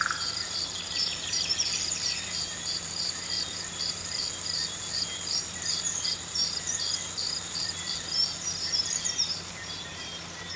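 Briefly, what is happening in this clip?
A chorus of insects trilling steadily on a high note.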